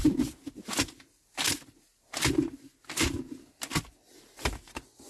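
A run of sharp clicks or taps, evenly spaced at about one every three-quarters of a second.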